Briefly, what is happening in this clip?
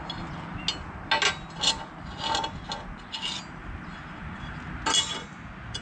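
A speed square and marking tools clinking and scraping on a 5/8-inch steel plate while a square is laid out on it: a handful of short clinks and scrapes.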